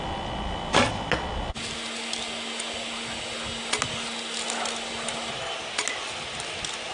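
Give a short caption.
Arrows being shot from a recurve bow: about a dozen sharp snaps of release and arrow strike.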